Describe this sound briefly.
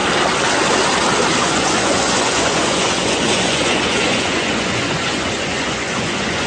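Fast-flowing river water rushing steadily.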